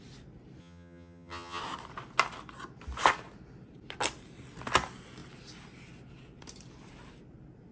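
A cardboard matchbox and a wooden kitchen match being handled. There is a scraping rustle, then four sharp clicks and taps about a second apart, followed by faint handling.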